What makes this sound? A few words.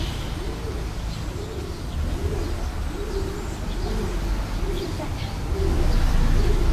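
pigeon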